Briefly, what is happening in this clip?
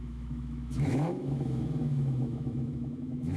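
A 2003 Ford Mustang SVT Cobra's supercharged 4.6-litre V8 idling steadily.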